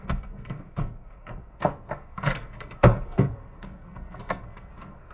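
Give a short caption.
Screwdriver prying, scraping and clicking against a CRT TV circuit board as a piece of aluminum is worked loose: irregular clicks and knocks.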